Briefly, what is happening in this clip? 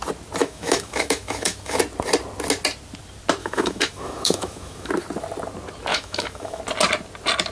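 A screwdriver working the screws out of a Kenwood food chopper's plastic base.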